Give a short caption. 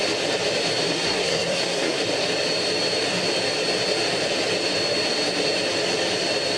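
MiG-15's centrifugal-flow turbojet engine running steadily in cruise, heard from inside the cockpit as an even roar with a steady high whine on top.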